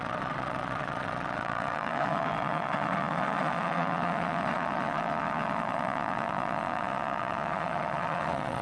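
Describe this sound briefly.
John Deere 4045 four-cylinder diesel engine of a 5093E tractor running steadily.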